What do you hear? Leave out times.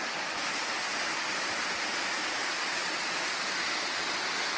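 Small waterfall cascading down a rock face into a pool: a steady, even rush of falling water.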